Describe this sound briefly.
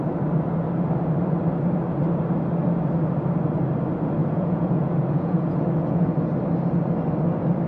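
Steady cabin noise inside a Boeing 737 airliner in flight on descent: the even rush of engines and airflow over a low hum, unchanging.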